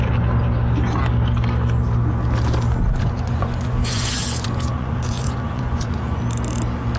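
Fishing reel being cranked, its gears whirring and clicking as a hooked fish is reeled in on a bent rod, with a few brief rasps in the second half. A steady low hum runs underneath.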